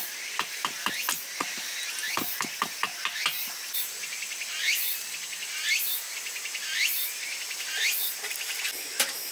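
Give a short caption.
Knife work on firewood: sharp knocks of a blade being struck and cut into a stick, in two bunches.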